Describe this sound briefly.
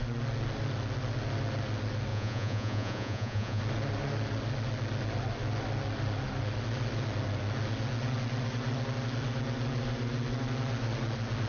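Yuneec Q500 quadcopter's motors and propellers humming steadily in flight, heard from the camera on board, with wind rushing on the microphone.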